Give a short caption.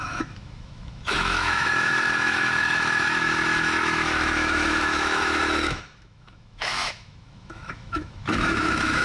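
Cordless reciprocating saw cutting 1.2 mm hollow steel section.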